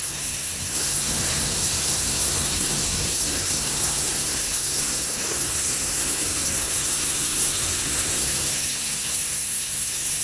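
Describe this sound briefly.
DeVilbiss spray gun with a 1.4 mm tip hissing steadily as it sprays single-stage paint.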